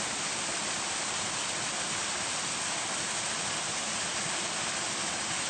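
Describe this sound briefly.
Waterfall and the shallow stream below it pouring and splashing over rocks: a steady rush of water, strongest in its high hiss and unchanging throughout.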